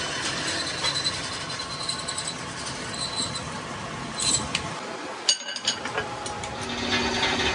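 Metalworking workshop noise: machinery running steadily with scattered clicks and clinks of metal parts, broken off briefly about five and a half seconds in.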